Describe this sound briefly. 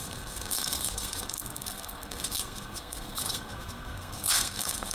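Foil wrapper of a hockey trading-card pack being handled and torn open by hand: scattered light crinkles.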